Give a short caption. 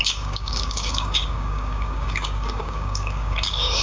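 Close-miked wet chewing, biting and lip-smacking as saucy beef kare-kare (oxtail and tripe in thick peanut sauce) is eaten by hand. Many short sticky clicks and squishes run over a steady background hum.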